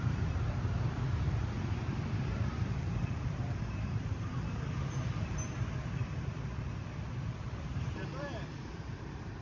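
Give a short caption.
Dense motorbike and scooter traffic with a steady engine drone.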